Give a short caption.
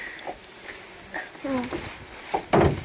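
Mostly quiet with a few faint clicks.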